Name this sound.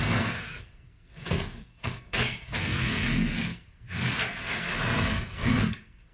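cardboard packaging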